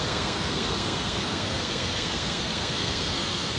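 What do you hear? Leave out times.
A large waterfall pouring, a steady rush of falling water.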